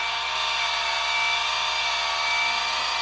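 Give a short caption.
Meade DS2090AT-TC goto mount's motors and gears whirring steadily as the telescope slews toward its alignment star.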